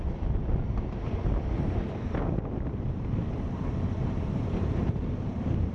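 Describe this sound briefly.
Wind buffeting the microphone held out of a moving train's window, over the steady rumble of the train running along the track.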